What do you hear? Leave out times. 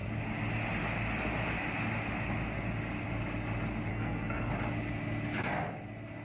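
Heavy construction machinery running steadily while a tipped dump truck body empties its load of soil.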